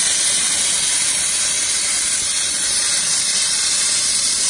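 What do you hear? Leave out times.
CNC plasma cutter's 100-amp plasma arc cutting 20 mm steel plate, a loud, steady high hiss.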